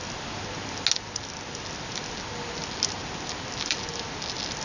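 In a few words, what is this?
clock motor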